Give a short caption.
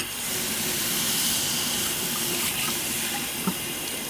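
Hand hammer striking red-hot lawnmower-blade steel on an anvil to straighten it.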